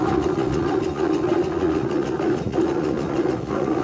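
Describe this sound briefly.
Steam traction engine and steam rollers passing slowly on a road: a steady mechanical rumble and clatter from the engines and their iron-rimmed wheels.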